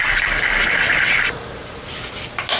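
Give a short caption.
Wooden stir stick stirring paint in a small plastic mixing cup.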